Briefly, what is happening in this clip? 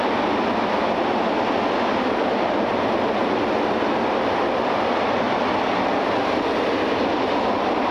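RS-25 liquid-hydrogen/liquid-oxygen rocket engine (the Space Shuttle main engine) firing at full burn during a static test fire: a steady, even roar that does not change.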